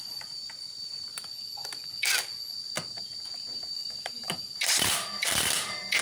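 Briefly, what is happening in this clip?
Ratchet wrench being worked on engine bolts: one short burst of clicking.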